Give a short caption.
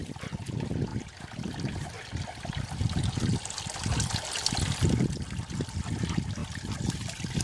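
Water trickling and splashing as a boxer dog drinks at a water-play trough and lies down in the muddy puddle beside it.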